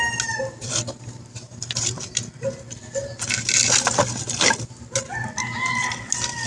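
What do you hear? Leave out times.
Chickens, with a rooster crowing several times in drawn-out calls and clucking in between. Scattered sharp clicks cut through.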